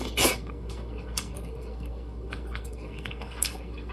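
Close-miked eating sounds: a person chewing soft pork from a bone soup, with two louder wet smacks at the start, then a few faint scattered clicks.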